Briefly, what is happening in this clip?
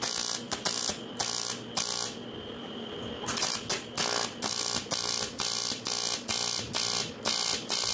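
TIG welding arc on a cast-aluminium carburetor body, struck and stopped again and again.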